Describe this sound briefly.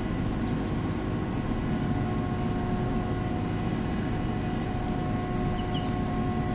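Steady chorus of insects, an unbroken high-pitched trill, with a few faint short chirps now and then.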